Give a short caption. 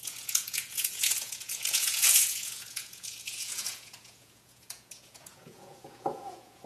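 Cellophane shrink wrap on a deck of playing cards being peeled and torn off by hand after its tear strip broke.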